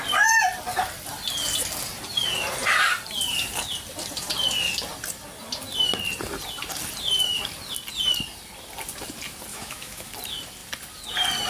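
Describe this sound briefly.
Chickens calling.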